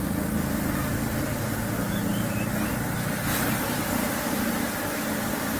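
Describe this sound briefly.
Steady low buzzing hum of a mass of Asian honeybees (Apis cerana) around an opened hive box.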